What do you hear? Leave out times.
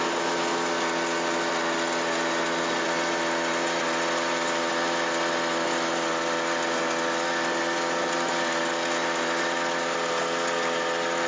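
Snowmobile engine running at a steady speed while towing a sleigh, loud.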